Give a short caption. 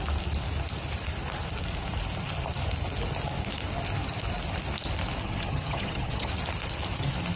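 Sliced onion sizzling as it fries in hot oil in a pan.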